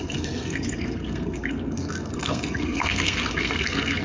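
Water running and dripping into a deep cooking pan, with a few light knocks about three seconds in.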